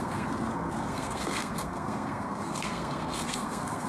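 A few light crackles and clicks as a dry half sheet of nori is laid on a bamboo sushi mat and adjusted by hand, over a steady room hiss.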